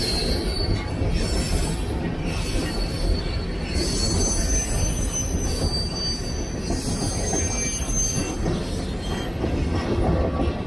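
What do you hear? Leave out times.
Empty open-top freight cars of an aggregate train rolling past: a steady rumble of steel wheels on rail.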